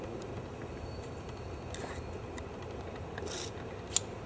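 Shock-cord guy line being pulled through its cord lock by hand: two brief rubbing slides of cord, about two and three and a half seconds in, then a single sharp click near the end.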